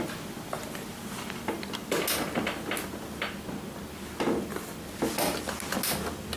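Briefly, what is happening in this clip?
Handling noise: a dozen or so irregular, sharp clicks and knocks of a plastic radio-control transmitter being picked up and moved about.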